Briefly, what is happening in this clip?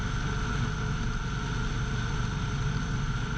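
Motorcycle engine running steadily at cruising speed on a backroad, with road and wind noise under it.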